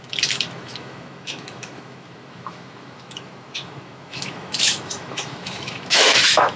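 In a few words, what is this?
staple gun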